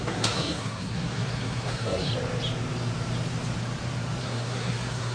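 Steady low hum with two light knocks near the start from an aluminium stepladder being climbed, and a few faint bird chirps about two seconds in.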